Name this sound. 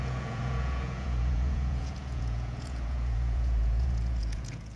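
microphone rumble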